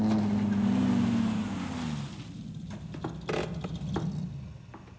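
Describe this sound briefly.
A car engine revs and drives past.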